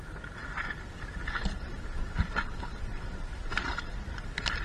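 Water splashing and dripping against the side of a kayak, with a scattering of short splashes and ticks from about one and a half seconds in, over a low rumble of wind on the microphone.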